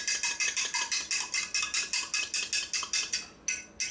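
A metal fork beating an egg in a small glass measuring cup, clinking against the glass quickly and evenly, about six times a second. The beating stops shortly before the end, with a couple of last taps.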